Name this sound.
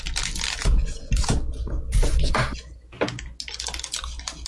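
foil wrapper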